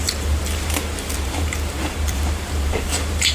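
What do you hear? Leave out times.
Eating by hand: fingers squishing and mixing rice and curry, chewing, and small scattered clicks.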